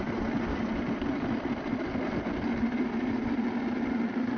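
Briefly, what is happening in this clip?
Toboggan sled running fast down a stainless-steel trough slide: a loud, steady rumble of the sled in the metal chute.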